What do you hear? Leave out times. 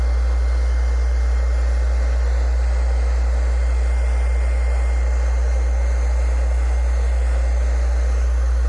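Handheld hair dryer blowing steadily, with a strong low hum underneath, as it warms cast vinyl wrap so the film softens and can be pressed into the body's contours.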